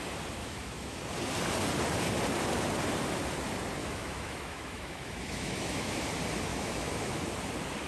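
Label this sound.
surf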